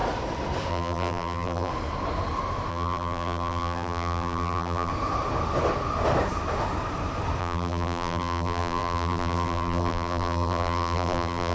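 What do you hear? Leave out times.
London Underground train running, heard from inside the carriage.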